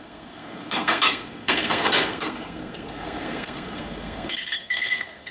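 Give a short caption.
Metal canning lids and screw bands clinking and clattering against an enamel canning pot and its wire rack as they are fished out of hot water with a magnetic lid lifter.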